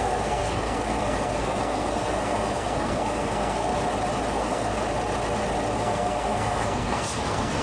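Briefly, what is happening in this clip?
Diesel railcar heard from inside the carriage, its engine running with a steady low drone as it pulls away.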